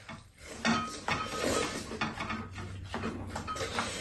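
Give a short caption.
Spoons and chopsticks clinking and scraping against bowls and a frying pan during a meal.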